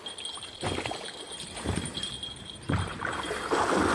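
Water splashing and sloshing as a huge wels catfish rolls and thrashes at the surface on the end of the line, building up near the end. Before that come a few dull low thumps about a second apart.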